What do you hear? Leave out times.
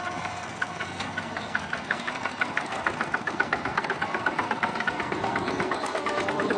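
Single-cylinder diesel engine of a two-wheel walking tractor running under load as it pulls a trailer across a ditch, a steady chugging knock whose pitch rises and falls as the throttle changes.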